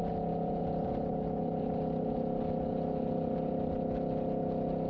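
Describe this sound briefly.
Motorcycle engine running steadily at cruising speed, with wind noise underneath.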